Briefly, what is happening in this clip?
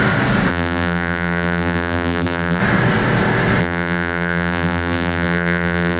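Steady mechanical hum.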